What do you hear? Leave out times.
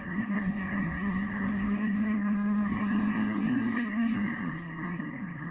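Renault Clio Sport race car's four-cylinder engine under racing load, heard from inside the cabin.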